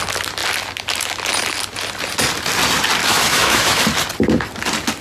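Plastic bag crinkling and rustling as it is handled and opened, with a sharp click about two seconds in and a knock a little later. The rustling stops shortly before the end.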